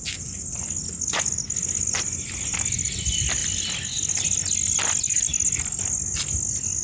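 A steady, high-pitched insect trill, like crickets chirring in the grass, with scattered faint clicks.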